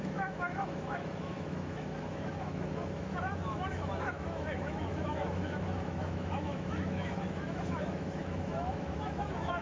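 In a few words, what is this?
motorcycle engine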